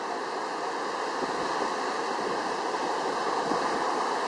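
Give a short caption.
Steady rushing noise of wind and water, with no break or change.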